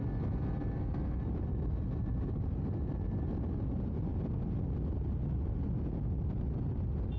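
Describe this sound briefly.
KTM Duke 390 single-cylinder engine running at highway speed, around 100–120 km/h, buried under heavy wind rumble on the handlebar-mounted microphone.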